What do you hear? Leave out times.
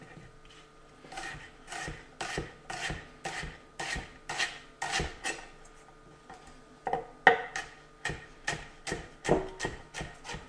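Chef's knife cutting a spring onion on a wooden cutting board.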